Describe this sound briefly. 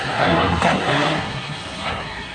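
An intercity coach bus's diesel engine pulling it up a steel ferry loading ramp and into the vehicle deck, a steady heavy rumble with several louder surges of clattering as it crosses the ramp.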